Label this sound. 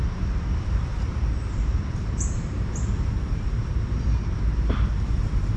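bird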